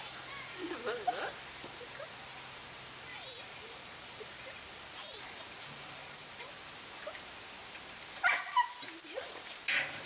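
A dog whining in short, high-pitched squeaky whimpers, several in the first half. Near the end, a few sharp knocks, the loudest sounds.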